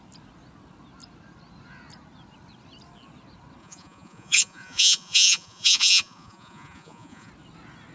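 Black francolin calling: a quick run of four loud, hoarse notes, about a second and a half in all, just past the middle.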